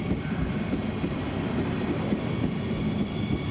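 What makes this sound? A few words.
train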